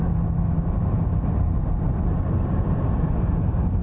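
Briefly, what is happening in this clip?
A car driving along the road: a steady low rumble of engine and tyre noise, with an engine tone that swells a little at times.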